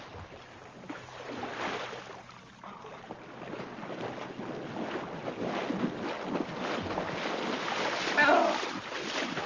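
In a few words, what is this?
water splashing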